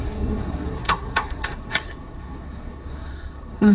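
A wrench clicking lightly on metal while tightening the Coleman CT200U mini bike's loose engine-mount bolts: about five quick clicks about a second in, then a short grunt-like voice sound near the end.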